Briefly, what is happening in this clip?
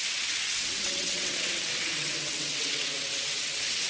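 Steady rain falling and splashing on the wet stone paving of an open cloister courtyard, an even hiss with no let-up.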